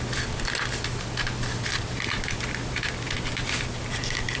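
Light, irregular clicking and rustling of hands handling a plastic action figure and fitting its cloth cloak.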